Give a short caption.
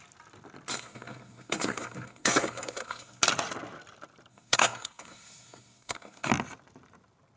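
Thin sheet ice on a lake cracking and shattering as a kayak paddle chops through it.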